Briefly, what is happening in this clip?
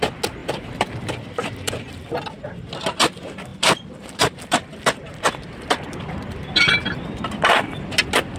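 Steel shovel scraping and chopping into a heap of gravel, sand and cement on a concrete floor, hand-mixing concrete.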